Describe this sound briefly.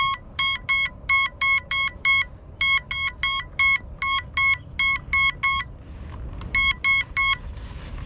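FPV drone's lost-model buzzer beeping after the drone has come down in a bush, sounding high, evenly pitched beeps in quick runs separated by pauses, over a steady low rumble.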